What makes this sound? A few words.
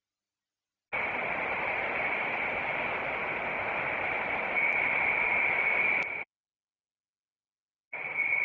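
static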